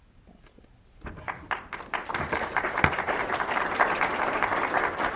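Audience applause: after a quiet moment with a faint click, clapping breaks out about a second in and fills out into steady applause that keeps going.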